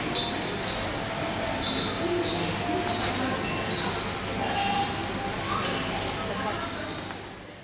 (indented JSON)
{
  "title": "BAB 2 Anglet",
  "date": "2010-07-09 10:22:00",
  "description": "centre commercial, bienvenue, welcome, mall",
  "latitude": "43.49",
  "longitude": "-1.50",
  "altitude": "6",
  "timezone": "Europe/Paris"
}